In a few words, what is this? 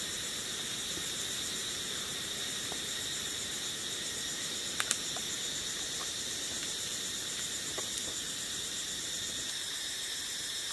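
insects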